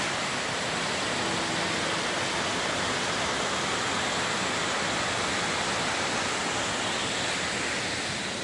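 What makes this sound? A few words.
water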